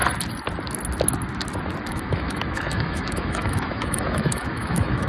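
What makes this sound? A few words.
dog tag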